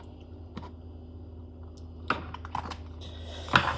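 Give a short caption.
Kitchen scissors cutting through a roast chicken and its rib bones, making irregular snips, clicks and knocks against the plate over a steady low hum.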